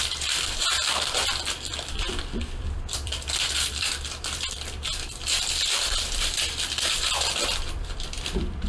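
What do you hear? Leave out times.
Crinkly silver plastic wrapper of a sealed trading-card pack being torn open and crumpled by hand, crackling in irregular bursts.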